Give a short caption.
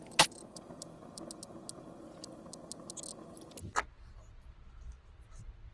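Motorized target carrier on an indoor range running a paper target back along its track.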